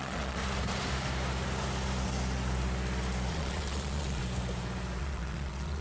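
Motorboat engine running at a steady drone, with wind and rushing water around it.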